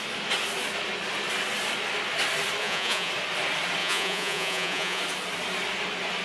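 Steady mechanical hum and hiss of shop machinery, with a few light metallic clinks as an open-end wrench works the hydraulic fittings on an excavator final drive motor.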